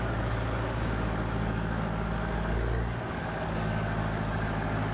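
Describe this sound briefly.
Diesel engine of a Fortschritt ZT tractor running steadily while plowing snow with a front blade, its engine note shifting in pitch a few times.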